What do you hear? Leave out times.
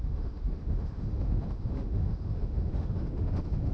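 Wind buffeting the microphone of a rear-facing Fly6 camera-light on a moving road bike: a loud, steady, low rumble, with faint small clicks here and there.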